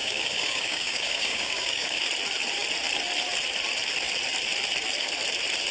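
Studio audience applauding: a steady, even clapping that holds at one level throughout.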